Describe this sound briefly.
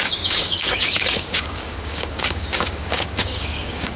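A deck of tarot cards shuffled and handled by hand: a run of quick, irregular card clicks and flutters.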